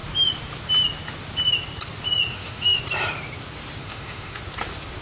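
A bird calling: a run of five short, clear whistled notes about half a second apart, each dipping slightly in pitch, with a brief falling note after the last. Faint scattered clicks sound in between.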